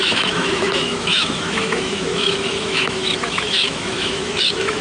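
Many wild marsh birds calling at once, a busy chorus of short, high calls coming several times a second, over a steady low drone.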